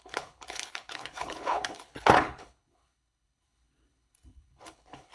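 Cardboard backing being torn away from the plastic blister pack of a die-cast toy car, crinkling and crackling, with the loudest rip about two seconds in. After a gap, faint crinkling resumes near the end.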